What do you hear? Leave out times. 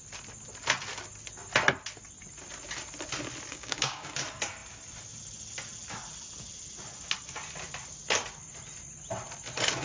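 Chipping and scraping at the edges of a cast Portland cement leaf with a hand tool: an irregular run of sharp taps and scrapes on hardened concrete. A steady high insect drone carries on underneath.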